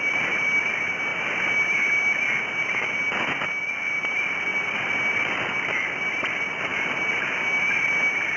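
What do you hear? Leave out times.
HF radiofax (weather fax) signal from Bangkok station HSW64 on 7395 kHz, heard through a shortwave receiver in sideband mode: a steady high whistle that flickers slightly as the picture is sent, mostly the white-level tone, over band hiss and static.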